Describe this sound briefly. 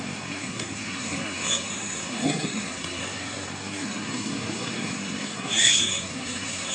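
Small backhoe's engine running steadily while digging.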